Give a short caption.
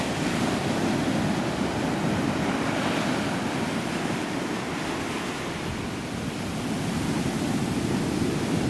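Ocean surf breaking and washing up the sand at the water's edge, a steady rush of waves that swells and eases.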